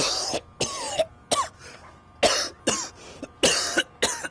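A man's coughing fit on cigarette smoke: about eight loud coughs in quick succession, some with a strained voiced edge.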